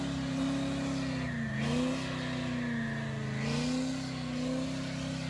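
Ford F-250 Super Duty diesel pickup doing a burnout: the engine is held at high revs with the rear tyres spinning, the pitch dipping briefly twice. The sound cuts off abruptly near the end.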